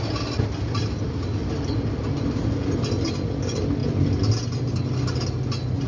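Songthaew pickup-truck taxi running steadily, heard from its open rear passenger bed, with irregular rattling and clinking from its metal frame and grab rails.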